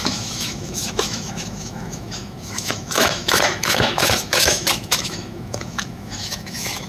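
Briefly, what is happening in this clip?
Tarot cards being shuffled and handled.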